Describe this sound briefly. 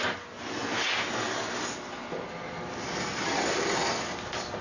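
Workshop handling sounds.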